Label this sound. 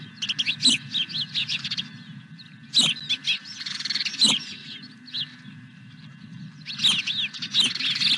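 bird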